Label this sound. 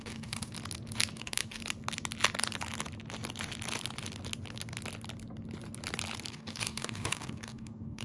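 plastic bag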